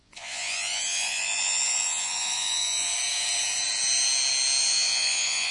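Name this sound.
rotary tool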